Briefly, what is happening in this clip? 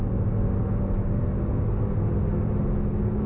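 VW Golf GTI Clubsport S's turbocharged 2.0-litre four-cylinder engine pulling hard through the gears on track.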